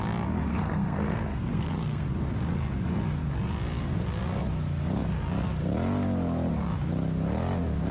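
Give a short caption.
Several ATV engines revving up and down at once, their pitches rising and falling constantly.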